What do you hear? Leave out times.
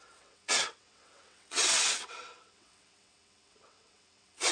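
Six short bursts of rushing, hissing air.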